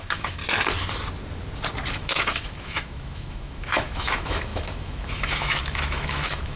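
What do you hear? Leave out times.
A folded paper instruction sheet and packaging being handled and unfolded: irregular bursts of paper rustling and crinkling.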